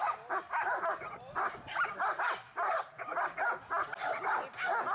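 A dog barking over and over, about three short barks a second.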